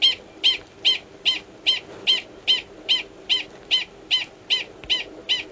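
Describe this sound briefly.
Male Gunnison's prairie dog giving a mating call.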